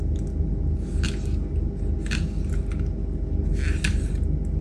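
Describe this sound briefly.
A knife filleting a trout along its backbone on a wooden cutting board: irregular soft scraping and slicing strokes, with a few sharp clicks as the blade works through the rib bones, over a steady low hum.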